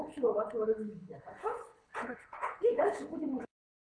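Speech only: a lecturer talking in Russian, cut off abruptly near the end.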